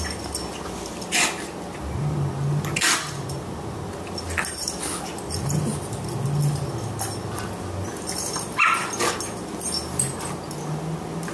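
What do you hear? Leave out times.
A boxer puppy and an adult boxer play-fighting.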